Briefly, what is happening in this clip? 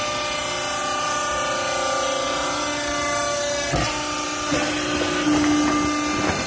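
Rag baling press's hydraulic power unit running with a steady hum.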